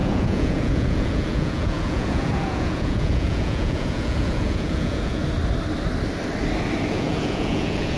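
Sea waves washing in on the shore, a steady surf noise, with wind rumbling on the microphone.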